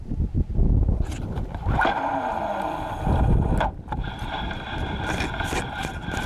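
Shimano spinning reel being cranked to retrieve line, with scraping, clicking handling noise close to the microphone. A steady mechanical hum comes in about one and a half seconds in and carries on to the end.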